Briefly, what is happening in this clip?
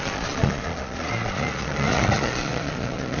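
Arctic Cat Alpha One two-stroke snowmobile engine running, blipped in uneven short revs as the sled is eased down the trailer ramp.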